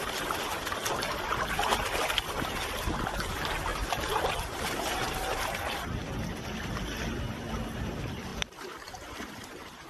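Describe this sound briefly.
Water sloshing and splashing around a sea kayak as it is paddled.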